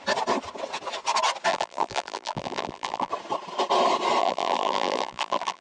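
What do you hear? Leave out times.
Irregular scraping, rubbing and knocking of hand masonry work with aerated concrete (Ytong) blocks.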